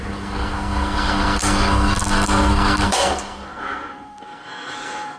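A low drone with a steady hum swells for about three seconds, with a few sharp clicks, and ends in a sudden hit that cuts it off. It is followed by a quiet stretch with a faint, thin steady tone.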